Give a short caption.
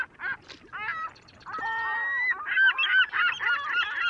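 A flock of geese honking.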